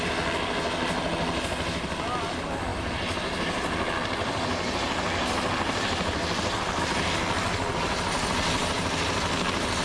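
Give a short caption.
Helicopter rotor and turbine running close by, steady and loud with a fast rotor pulse. Late on the low hum grows stronger and steadier as the helicopter lifts off.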